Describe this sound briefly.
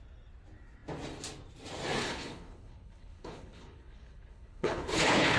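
Sheet-metal barbecue parts being handled: a few rough scraping and sliding noises.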